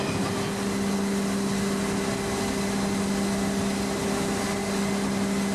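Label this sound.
machinery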